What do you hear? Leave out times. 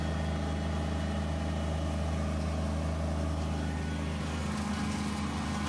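Kubota BX2380 compact tractor's three-cylinder diesel engine running steadily.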